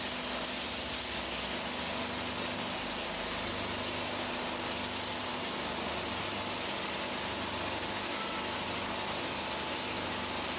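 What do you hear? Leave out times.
Airless paint sprayer running: the pump's steady mechanical pulsing under the hiss of paint spraying from the gun.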